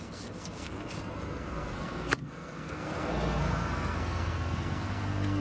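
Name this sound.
knife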